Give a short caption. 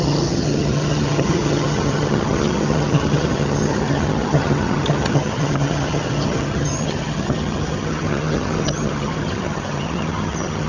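Steady rush of water pouring over a concrete canal spillway.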